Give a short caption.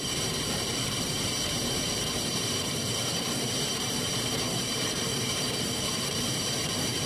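A 7-metre engine lathe turning a long steel shaft while the tool takes a cut: steady machine running noise with several constant high-pitched whining tones.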